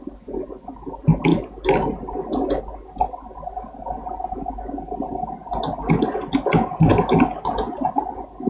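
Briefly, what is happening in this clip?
Computer mouse and keyboard clicking at irregular intervals, often in small clusters, over a faint steady background hum.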